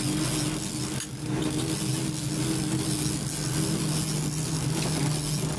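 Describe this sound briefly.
Steady hum of a trolling boat's engine running at low speed, under a constant hiss of wind and water.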